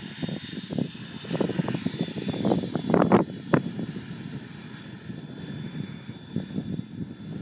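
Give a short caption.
Jet Central Rhino model turbine in a Comp ARF Typhoon jet whining at low power as the model lands and taxis.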